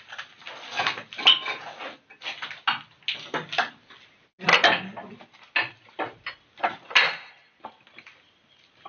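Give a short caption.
Irregular footsteps over broken tiles and loose rubble on a concrete floor, with scrapes and small knocks of debris.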